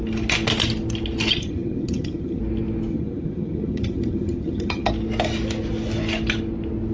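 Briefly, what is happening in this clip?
A measuring spoon clinking and tapping against a baking powder can and a mixing bowl as powder is spooned in: scattered clinks in small clusters. A steady low hum runs underneath.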